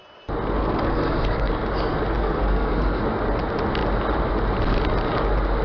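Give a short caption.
Dash-cam audio from several clips in turn: voices and car noise inside a car's cabin.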